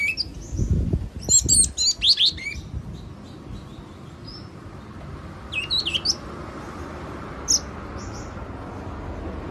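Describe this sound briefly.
Yellow-cheeked tit calling.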